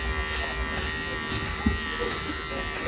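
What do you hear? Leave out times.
Handheld electric horse clippers running with a faint steady hum as they trim the long guard hairs on a horse's leg.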